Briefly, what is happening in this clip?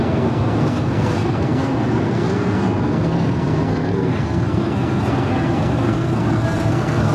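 Dirt-track race car engines running at low, steady revs under a yellow caution, with grandstand crowd chatter over them.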